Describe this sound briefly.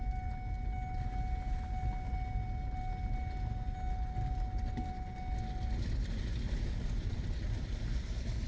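Cab interior of a Ford F-150 pickup pulling away and driving slowly down a gravel driveway.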